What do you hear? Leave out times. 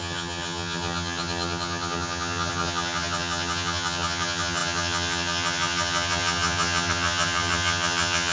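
Single-cylinder reproduction 1880s-style steam engine (3-inch bore, 4-inch stroke) running steadily under steam from its boiler, with a fast, even beat.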